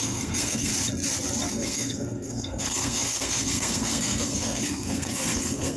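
Thin plastic bag crinkling and rustling faintly as a kitten scrambles about inside it, in uneven crackly bursts that peak about three seconds in.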